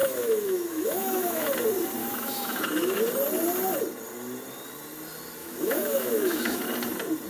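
Stepper motors of a CNC scroll-saw rig whining as they drive the rotary table and linear axes, the pitch rising and falling in repeated overlapping arcs as they speed up and slow down. There is a quieter lull about four seconds in before the whine returns.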